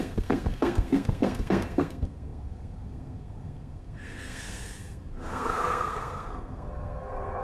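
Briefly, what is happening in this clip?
A sharp hit.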